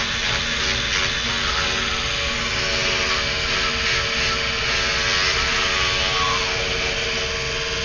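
Electric toothbrush running steadily in the mouth during brushing: a constant motor hum with a hiss of bristles on the teeth.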